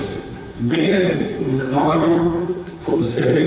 Zürich, Semper Aula ETH, Schweiz - Raumklang und Ansprache
In Gedanken an das Massaker in Srebrenica. Vor dem Konzert von Maria Porten "11. Juli 95 Srebrenica.
Zürich, Switzerland, 11 July 2005, 19:00